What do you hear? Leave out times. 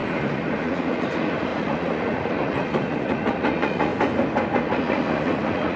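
Double-stack intermodal freight train passing close by, its container-laden well cars giving a steady rumble and rattle on the rails. Wheels clack over rail joints.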